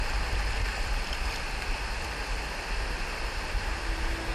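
Fast-flowing river water rushing past a kayak: a steady noise with a deep rumble underneath, picked up close to the water by a boat-mounted camera.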